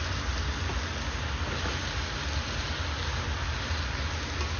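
Chopped okra frying in hot oil in an aluminium pot, a steady sizzling hiss as it is stirred with a wooden spoon.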